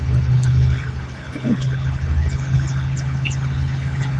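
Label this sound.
diesel locomotive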